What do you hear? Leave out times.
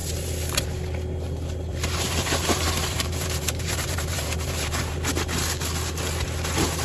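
A cloth wiping and rubbing across the plastic floor of a freezer compartment, with a few light knocks, over a steady low hum.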